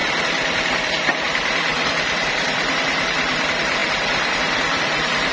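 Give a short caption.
Band sawmill running steadily, a constant mechanical drone with a faint high tone and no change in level.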